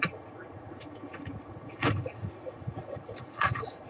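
Sharp clicks and taps of parts being handled and pressed together as a Fluke 8020B multimeter is reassembled: a faint click just after the start, then two loud clicks about two and three and a half seconds in, with a few faint ticks between.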